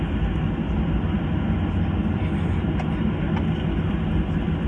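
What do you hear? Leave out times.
Steady cabin noise of a Boeing 737-800 taxiing, heard over the wing: its CFM56-7B turbofans at low thrust give a low, even hum under a broad rush.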